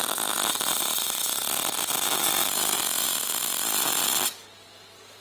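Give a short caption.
MIG welding arc crackling steadily as a bead is run on a metal tube.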